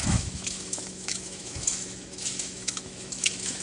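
Mouth sounds of someone chewing a bite of a chocolate-coated marshmallow snack cake: scattered soft clicks and smacks, after a low thump at the start.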